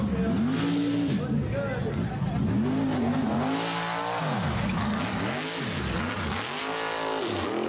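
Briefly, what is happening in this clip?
Mega mud truck engines revving hard as the trucks race through the mud.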